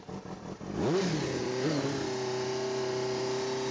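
Sport motorcycle engine just after starting, still cold: it runs unevenly at first, revs up and back down about a second in, blips briefly near two seconds, then settles into a steady fast idle.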